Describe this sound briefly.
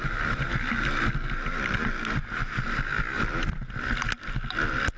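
Motocross dirt bike engine running hard as it races over a rough dirt track, heard through a helmet-mounted camera, with frequent knocks.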